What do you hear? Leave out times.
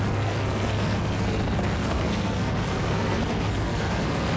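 Loud, steady engine rumble of heavy equipment.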